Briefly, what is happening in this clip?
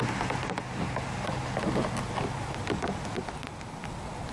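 Distant Norfolk Southern diesel locomotive engine droning steadily as an intermodal train approaches, with scattered sharp ticks of rain.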